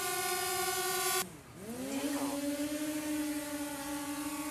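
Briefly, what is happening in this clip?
DJI Mavic Air drone hovering, its propellers giving a steady high-pitched whine.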